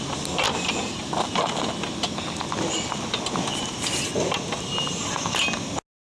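Steel Snapper clamshell target frame being reset by hand: a run of sharp metal clicks and clinks as the lever is worked and the target arms are folded flat and latched. It cuts off suddenly about six seconds in.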